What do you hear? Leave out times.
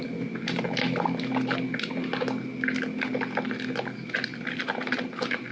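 Soaked, softened white soap bar squeezed and kneaded by wet hands in a basin of soapy water: wet squishing with many small, irregular crackling pops.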